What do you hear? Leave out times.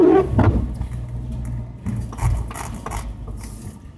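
Inside a car's cabin while driving slowly on wet pavement: the engine's low hum.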